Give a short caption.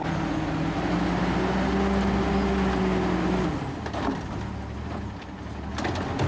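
Automated side-loader garbage truck with a natural-gas engine revving up and down in three rounds to drive its hydraulic arm as it grabs, lifts and dumps carts into the hopper.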